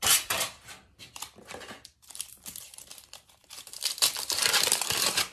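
Aluminium foil crinkling as it is handled and peeled open by hand: a short loud crinkle near the start, quieter scattered crackles, then a longer stretch of crinkling from about three and a half seconds in.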